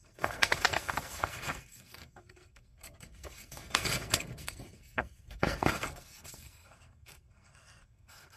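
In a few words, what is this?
paper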